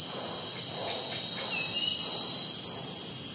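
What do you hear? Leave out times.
A chorus of insects, such as crickets, chirring steadily in several high pitches.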